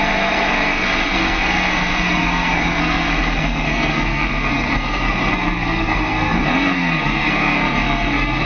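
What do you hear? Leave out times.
Onboard sound of a Formula First race car's air-cooled Volkswagen flat-four engine running hard at racing speed.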